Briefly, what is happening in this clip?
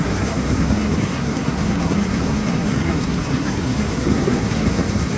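Electric meat slicing machine running steadily, its motor and cutting blades giving an even mechanical hum.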